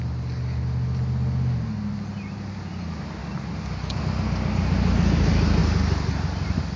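Motor vehicle running on the street, a steady low engine hum, then a car passing close by, its noise swelling to a peak about five and a half seconds in and fading.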